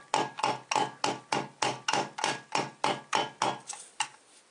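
Quick, light taps of a plastic tool handle on a Toyota VVTi piston crown inside a steel piston ring compressor, about three a second, each with a short metallic ring. The taps stop near the end. The piston has stopped sliding into the cylinder bore, so it is being tapped carefully with small hits on different sides.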